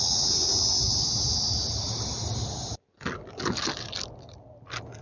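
A steady high-pitched insect chorus that cuts off abruptly about two and a half seconds in. Then a plastic bag wrapped around a potted plant's root ball crinkles and rustles in several short bursts as it is handled.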